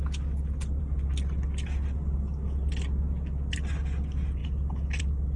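Close mouth sounds of a person eating barbecue pork ribs: biting meat off the bone and chewing, heard as scattered short wet clicks and smacks. A steady low hum runs underneath.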